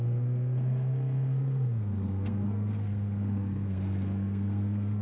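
Saab car engine running under way, heard from inside the cabin: a steady drone whose pitch steps down about two seconds in.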